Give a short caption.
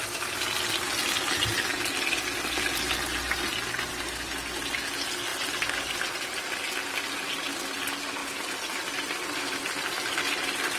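Chicken pieces and chopped onions frying in oil in a frying pan, a steady sizzle as a wooden spatula stirs them.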